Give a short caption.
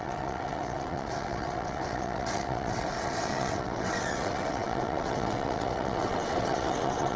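Class 66 diesel-electric locomotive with its EMD two-stroke V12 engine, pulling away under power with a train of car-carrier wagons, growing steadily louder as it draws up and passes.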